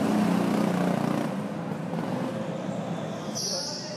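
Go-kart running past, its motor drone loudest in the first second and a half, with a brief high hiss near the end.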